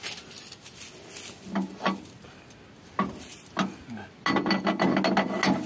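Scattered clicks and knocks of a thick rope being worked around a tractor's metal rear hitch, then a quick rattling run of clicks about four seconds in, lasting over a second.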